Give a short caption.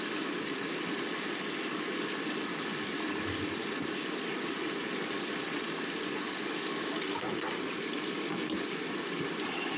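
Steak and vegetables sizzling steadily in a frying pan on a camp stove.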